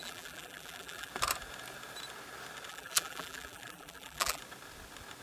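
Four single sharp clicks, a second or two apart, typical of a camera shutter firing, over a steady faint hiss.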